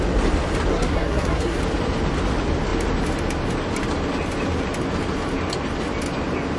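Airbus A330 rolling out on the runway after landing, heard from the flight deck: a steady rumble and rush that slowly fades as the aircraft slows, with a thump just after the start and a few faint rattles.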